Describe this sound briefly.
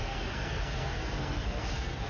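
Steady street traffic: motorbikes and cars running along a city road, a continuous low rumble with no single event standing out.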